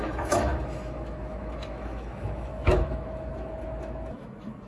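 A metal plate clinking onto an oven's wire rack, then the oven door shutting with a single thump about three seconds in, over a steady hum that stops suddenly near the end.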